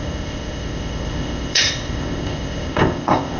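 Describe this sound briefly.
A metal fork clinking against a ceramic bowl as a salad is tossed.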